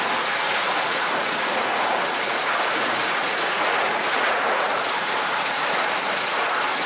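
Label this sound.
chain conveyor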